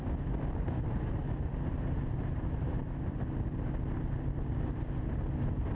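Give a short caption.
Harley-Davidson Sportster 1200 Custom's air-cooled V-twin engine running steadily at cruising speed, heard from on board the motorcycle.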